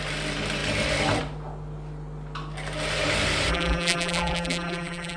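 Industrial sewing machine stitching a blouse neck facing in two runs, with a short pause between them while the fabric is repositioned.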